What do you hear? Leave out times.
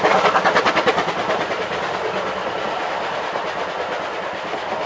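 Vale of Rheidol narrow gauge steam locomotive working a passenger train past, with a quick, even chuff of exhaust beats.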